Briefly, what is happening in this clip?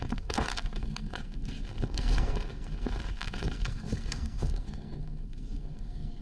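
Hands crushing and crumbling reformed gym chalk blocks in loose chalk powder: irregular dry crunches and crackles, with a few louder clusters of crunching.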